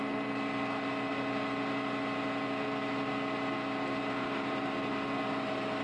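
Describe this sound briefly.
Aerial ladder truck's diesel engine running.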